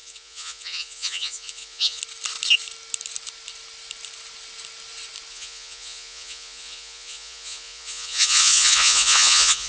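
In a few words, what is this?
footsteps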